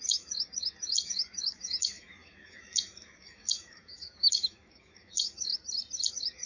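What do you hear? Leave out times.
Zitting cisticola (Cisticola juncidis) calling.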